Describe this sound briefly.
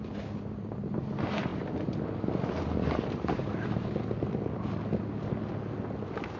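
Tow vehicle's engine running low and steady while backing a boat trailer.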